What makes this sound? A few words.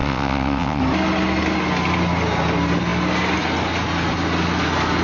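vehicle engine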